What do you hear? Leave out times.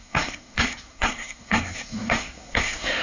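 Chalk on a blackboard.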